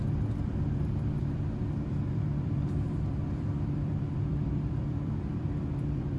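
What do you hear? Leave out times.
Cabin noise inside a Boeing 757-232 airliner: a loud, steady rumble of engines and airflow with a low hum.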